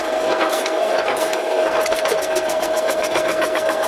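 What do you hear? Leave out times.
Power hacksaw cutting through a threaded steel bolt under flood coolant: a steady hum with a fast, regular back-and-forth rhythm from the blade strokes.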